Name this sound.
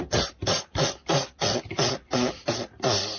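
human voice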